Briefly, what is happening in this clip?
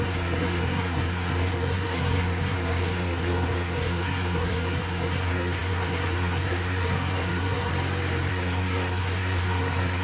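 New Holland tractor's diesel engine running at a steady speed, heard from the driver's seat.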